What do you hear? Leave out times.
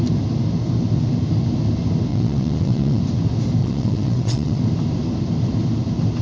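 Boeing 777-300ER cabin noise on approach, heard from a window seat over the wing: a steady low rumble of its GE90 engines and rushing air that stays even throughout.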